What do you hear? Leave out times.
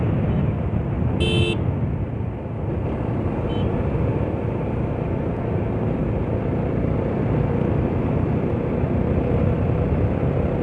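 Bajaj Pulsar RS200's single-cylinder engine running on the move through an open exhaust, its muffler and dB killer removed.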